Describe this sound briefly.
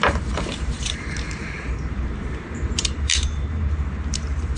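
Ratcheting crimping pliers crimping a red heat-shrink butt connector onto a wire: a few sharp, separate clicks.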